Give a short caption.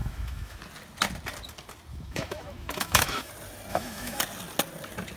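Skateboard wheels rolling on concrete, with several sharp clacks of the board hitting the concrete.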